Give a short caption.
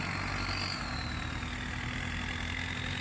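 Turbocharged Kubota tractor diesel engine running.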